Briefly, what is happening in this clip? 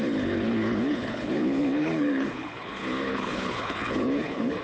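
Enduro dirt bike engine being raced, its revs rising and falling again and again with a constantly wavering pitch.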